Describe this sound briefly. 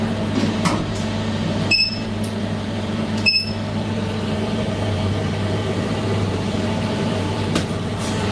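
2012 SMW traction elevator car travelling between floors: a steady low hum throughout.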